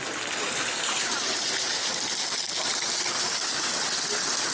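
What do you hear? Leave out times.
Water from a small park fountain jetting and splashing steadily.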